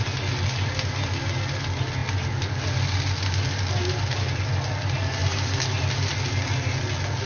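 A steady low hum, with a few light taps and clicks as raw prawns are laid out in a ridged nonstick grill pan.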